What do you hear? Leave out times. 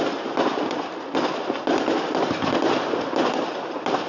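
Fireworks display being fired.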